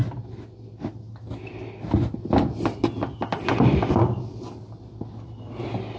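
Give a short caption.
Plastic radiator fan shroud being worked into place in the engine bay, knocking and scraping against the radiator support and sheet metal in a string of irregular clunks and rattles.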